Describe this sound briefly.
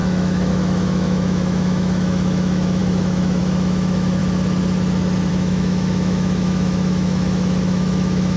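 Single-engine propeller plane's engine and propeller droning steadily in flight, heard from inside the cockpit as a loud, even low drone.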